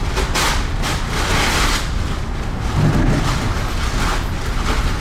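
Cardboard trading cards, a stack of Panini Donruss basketball cards, sliding and flicking against each other as the stack is shuffled and sorted by hand, in a few short rustles; the sharpest comes about half a second in.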